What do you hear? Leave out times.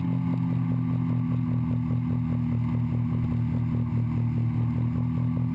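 Honda 50 hp four-stroke outboard running steadily at high throttle under the load of towing an inflatable ring, with the rush of the boat's wake.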